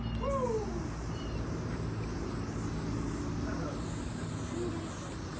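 Aerosol can of Rust-Oleum American Accents metallic gold spray paint hissing steadily as it sprays, starting about half a second in.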